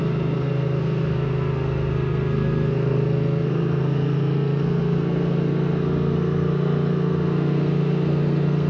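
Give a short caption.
2022 Triumph Street Twin's 900 cc parallel-twin engine running under way, its note holding steady and slowly climbing.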